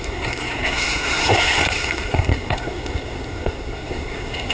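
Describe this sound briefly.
Handling noise from a spinning reel and fishing rod: faint scattered clicks and taps.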